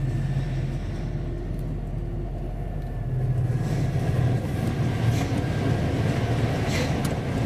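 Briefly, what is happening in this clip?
Truck engine running steadily under way, heard from the cab.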